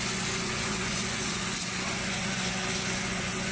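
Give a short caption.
Motor of a concrete needle vibrator running steadily, its poker worked into freshly poured slab concrete.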